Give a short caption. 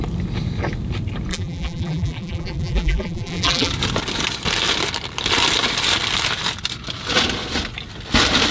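Close-up biting and chewing of a fried fish sandwich: a bite.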